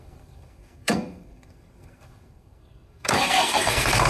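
A John Deere 3020 tractor's engine running, coming in abruptly about three seconds in and holding steady. Before that it is quiet apart from a single sharp knock about a second in.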